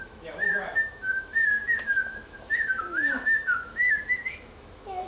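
Three- to four-week-old Old English Sheepdog puppies whining: a string of short, high, wavering squeaks that start and stop, with a few lower whimpers among them.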